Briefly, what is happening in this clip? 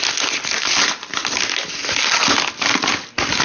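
Bubble wrap crinkling and crackling in irregular bursts as it is pulled open by hand to unwrap a trading card.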